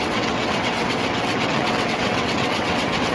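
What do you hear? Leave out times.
Large radial braiding machine running, braiding white fibre strands over a mandrel; its ring of rotating bobbin carriers makes a steady, even mechanical noise with no let-up.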